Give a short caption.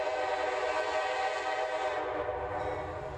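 CSX diesel freight locomotive's horn sounding a series of long blasts, six in all, as the train approaches.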